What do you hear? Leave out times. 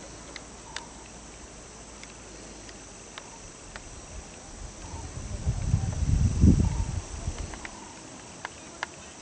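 Steady high-pitched chirring of insects in the roadside forest, with a few spells of low rumbling.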